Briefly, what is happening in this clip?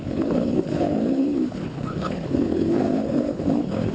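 KTM dual-sport motorcycle engine being ridden off-road, its pitch rising and falling repeatedly with throttle and gear changes.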